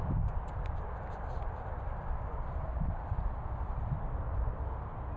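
Footsteps through grass with a steady low rumble.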